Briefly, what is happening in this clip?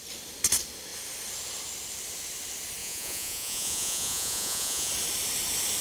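Water jetting hard from a brass twist nozzle on a garden hose under about 50 psi of well-system pressure.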